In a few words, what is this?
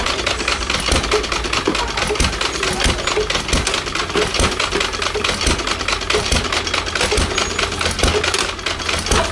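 hay baler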